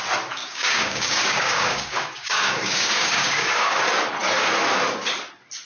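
Trowel scraping wet cement mortar on a handboard in repeated rough strokes about a second long, as roughcast is cast onto a concrete ceiling.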